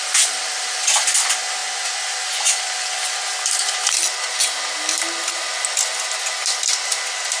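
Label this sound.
car lift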